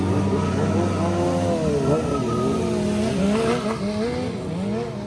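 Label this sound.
motorcycle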